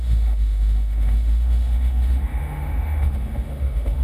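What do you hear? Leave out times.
ATV engine running, its pitch rising and falling as the throttle is worked over rough ground, under a heavy low rumble of wind and jolts on the microphone.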